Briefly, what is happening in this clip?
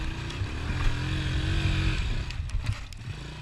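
Honda TRX 90 quad's small single-cylinder four-stroke engine running under a rider.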